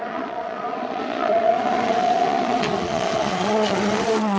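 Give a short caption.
Ford Fiesta RS WRC rally car's 1.6-litre turbocharged four-cylinder engine running at high revs on a gravel stage.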